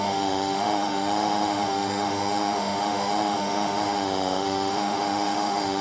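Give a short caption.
Big Stihl two-stroke chainsaw idling.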